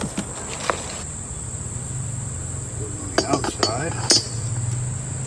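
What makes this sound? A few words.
cart hardware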